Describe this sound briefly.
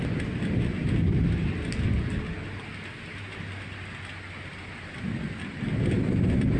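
Steady hiss of rain, with low rumbles of thunder rolling in and fading away several times.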